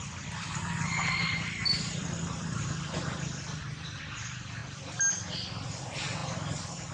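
Outdoor ambience with a faint insect hum and short, high animal calls: a soft call just after half a second in, a brief chirp about one and a half seconds in, and a sharper, louder squeak about five seconds in.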